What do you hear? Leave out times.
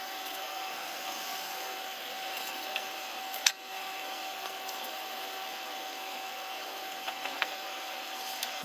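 Drill press boring holes in a wooden board.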